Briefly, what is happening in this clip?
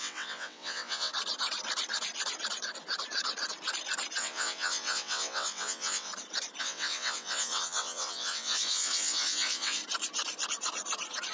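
Steel knife blade stroked rapidly back and forth across a sharpening stone, a steady rasping scrape as the edge is honed.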